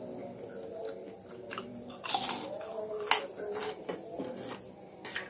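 Crickets trilling steadily at a high pitch, with eating sounds close by: a crunch, likely a bite of a fried cracker, a little over two seconds in, then two sharp clinks of a metal spoon on a china plate.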